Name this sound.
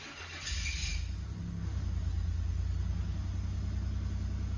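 car engine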